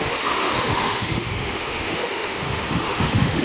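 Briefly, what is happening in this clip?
Small sea waves breaking and washing onto a sandy beach.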